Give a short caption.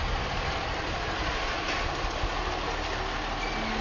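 Fire engine's diesel engine running with a steady low rumble as the truck pulls out of the station bay.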